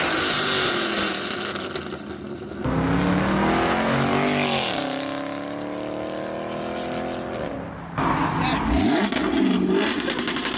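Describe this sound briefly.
Camaro muscle cars' engines revving and accelerating hard as they pull away, one car after another, each engine note rising in sweeps.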